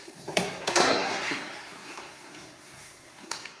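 Land Rover Defender 90 side door being opened by hand: a short click, then a louder clunk about a second in as the latch releases and the door swings open, and another faint click near the end.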